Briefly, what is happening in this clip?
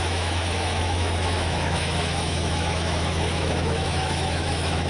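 Police water cannon spraying a crowd: a steady rushing hiss of the water jet over the continuous hum of the cannon truck's engine and pump, with many people shouting throughout.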